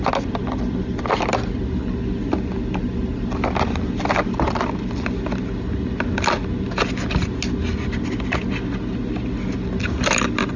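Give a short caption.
Hands handling cardboard packaging and a black item in an unboxing: scattered taps, clicks and light rustles.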